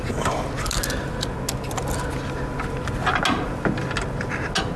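A few sharp metal clinks and clicks of a small bolt and hand tool being handled while the bolt is fitted into its mount, the loudest about three and a half seconds in and two more in quick succession near the end.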